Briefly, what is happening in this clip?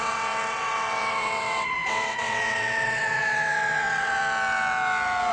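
Fire engine siren holding one long wail whose pitch slowly falls.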